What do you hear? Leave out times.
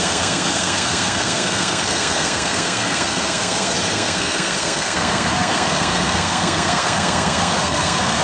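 Stream water rushing and splashing over rocks at a small waterfall: a steady hiss of white water.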